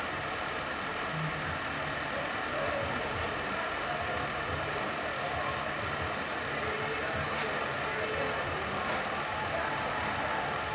berlin, friedelstraße: vor kulturverein kinski - the city, the country & me: ventilation of kinski bar
ventilation of kinski bar
the city, the country & me: october 27, 2012